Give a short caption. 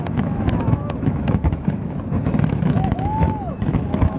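Dense barrage of aerial fireworks: rapid, overlapping bangs and crackles over a continuous low rumble.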